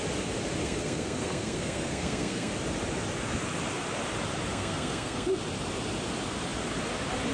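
Waterfall pouring steadily, a dense even rush of falling water, with one brief short sound over it about two-thirds of the way in.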